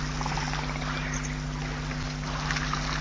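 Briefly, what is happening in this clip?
African elephants drinking and splashing in a shallow waterhole: irregular sloshing and splashing of water stirred by their trunks and feet, over a steady low hum.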